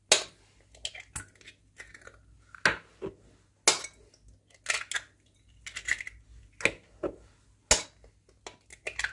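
Raw eggs being cracked into a stainless steel bowl: three sharp knocks about four seconds apart as each shell is struck, with smaller clicks and crackles between them as the shells are pulled open.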